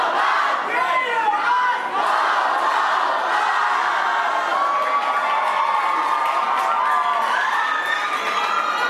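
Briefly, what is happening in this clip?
A large crowd of young people cheering and shouting together, many voices at once with drawn-out yells and whoops, going on without a break.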